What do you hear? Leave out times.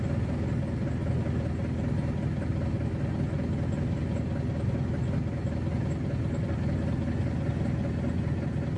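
Tracked excavator's diesel engine idling steadily.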